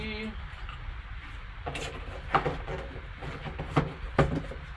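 Foam insert and cardboard box being handled: rubbing and shuffling, with a few sharp knocks about two and a half, four and four and a half seconds in.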